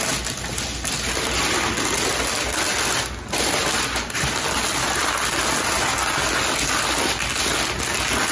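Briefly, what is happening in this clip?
Paper rustling and crinkling as it is folded and pressed around a smoked brisket by hand.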